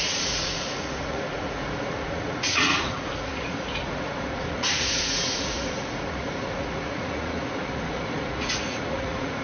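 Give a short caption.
M7 railcar toilet flushing.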